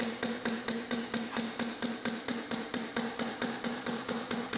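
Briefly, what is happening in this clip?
Compressed-air model of an inverted hit-and-miss engine running in straight four-stroke mode.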